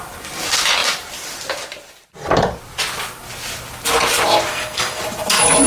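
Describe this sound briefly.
Light knocks and clatter of objects being handled in a workshop.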